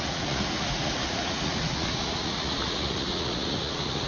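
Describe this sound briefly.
Waterfall and white-water mountain stream rushing over rocks, a steady, unbroken noise of falling water.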